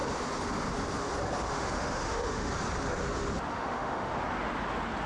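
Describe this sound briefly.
Road traffic on a highway: a steady rush of tyre and engine noise from passing vehicles, with a low rumble.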